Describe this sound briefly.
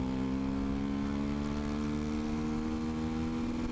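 Honda XR250 Tornado's single-cylinder four-stroke engine pulling away and accelerating. Its pitch rises through each gear.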